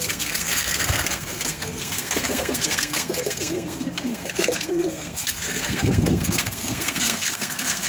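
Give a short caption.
Domestic pigeons cooing in a loft.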